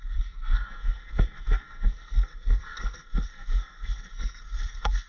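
Hurried footsteps on a bark- and leaf-strewn dirt path, about three steps a second, each a dull thud with a crunch of woodchips, as a person wearing a camera jogs along. There is one sharp click about four and a half seconds in.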